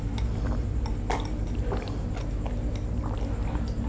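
A man drinking the last of a milky agar-jelly soup straight from a ceramic bowl: small gulps and slurps with faint scattered clicks, over a steady low hum.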